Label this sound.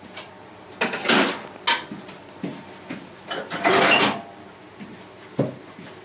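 tabletop knocks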